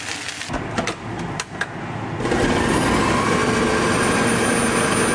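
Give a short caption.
Light crackling and clicks.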